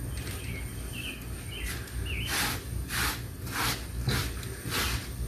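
Small birds chirping in the background over a low steady hum. Near the middle come five short rubbing strokes, about two a second.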